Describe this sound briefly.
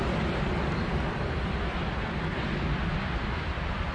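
Boeing 747's four jet engines passing low overhead: a loud, steady rumble with a droning hum, slowly fading.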